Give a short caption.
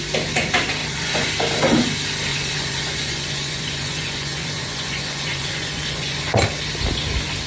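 Fish frying in hot oil in a pan, a steady sizzle.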